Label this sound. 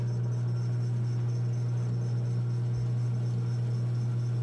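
drill press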